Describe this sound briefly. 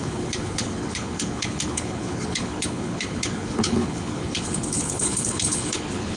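Hand ratchet clicking in short, uneven runs as it turns a socket on a long extension, snugging down the bolts of a new water pump, over a steady low hum.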